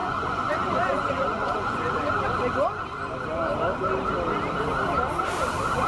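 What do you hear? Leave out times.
Police vehicle siren sounding a loud, rapid warble that holds steady.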